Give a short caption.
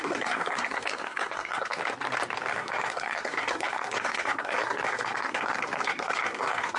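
Audience applauding: many hands clapping together at a steady density.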